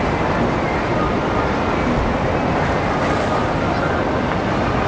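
Steady noise of motorboat traffic on a river: a boat engine running and water washing, with no single event standing out.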